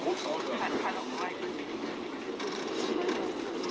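Steady running noise of an electric train heard from inside the carriage, with faint voices of passengers talking.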